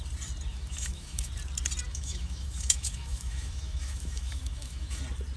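Steady low wind rumble on the microphone, with scattered light clicks and ticks from cooking over a small wood fire, mostly in the first three seconds.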